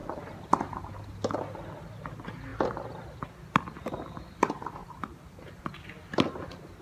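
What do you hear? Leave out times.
Tennis balls struck by rackets and bouncing on the court.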